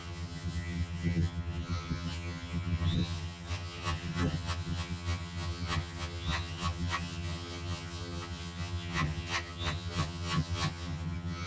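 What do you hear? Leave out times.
Cloth rag rubbing and buffing over the solid spruce top of a Martin acoustic guitar, working in polishing compound: an irregular scuffing and rubbing with uneven soft low thumps and small clicks.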